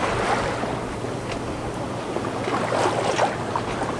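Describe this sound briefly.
Water splashing and rushing along the hull of a small sailing yacht under sail, with wind, swelling and fading irregularly.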